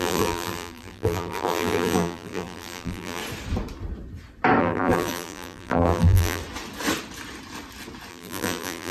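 Small metal hardware parts in plastic bags being handled and unwrapped: plastic crinkling with clinks of loose metal pieces such as Allen wrenches, and a few sharp knocks midway.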